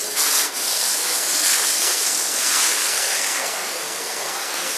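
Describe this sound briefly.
Running water splashing hard, as from a tap or hose at a fish-cutting counter.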